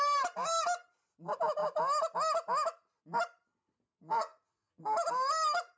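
Molt Gear EX3 goose call blown by mouth, making goose honks and clucks: quick runs of several calls broken by single honks, each call rising and falling in pitch.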